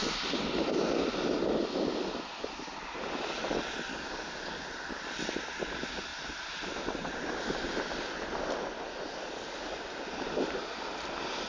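Wind buffeting the microphone in uneven gusts, over a steady mechanical drone.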